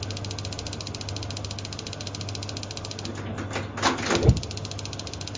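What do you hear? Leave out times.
Rinnai Granada 25 gas space heater starting up: a few clicks.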